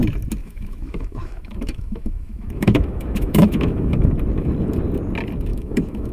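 Wind buffeting the microphone over the sea around a small open boat, with a few sharp clicks of fishing tackle being handled, about two and a half seconds in and again a little later.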